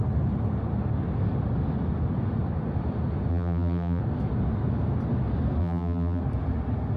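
Steady low road and wind noise inside a Tesla Cybertruck's cabin at highway speed. The newly fitted roof racks add only a very slight amount of wind noise.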